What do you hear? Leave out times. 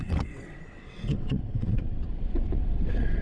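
Inside the cabin of a Suzuki Jimny JB64 driving slowly on a rough gravel road: the 658 cc turbocharged three-cylinder engine's low drone.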